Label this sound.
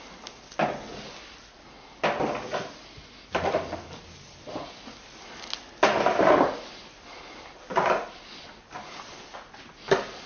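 grass rustling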